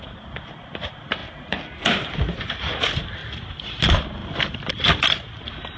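An exterior door being shut and opened again: scattered knocks and clicks, with the loudest thud about four seconds in and a quick run of knob-and-latch clicks about a second later.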